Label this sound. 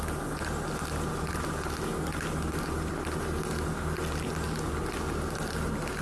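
lake ice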